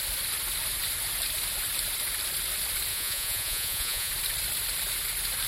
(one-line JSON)
{"title": "Beitou, Taipei - The sound of water", "date": "2012-06-22 07:31:00", "description": "The sound of water, Sony PCM D50 + Soundman OKM II", "latitude": "25.14", "longitude": "121.48", "altitude": "72", "timezone": "Asia/Taipei"}